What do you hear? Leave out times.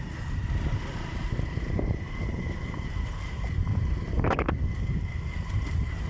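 Wind buffeting the microphone in a steady low rumble.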